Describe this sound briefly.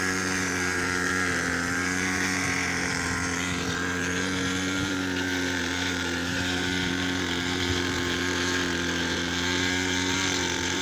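Small model airplane engine running on the ground with its propeller spinning.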